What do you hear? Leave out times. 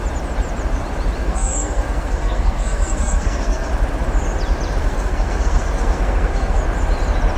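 Passenger train wheels rolling away on the track, fading slightly.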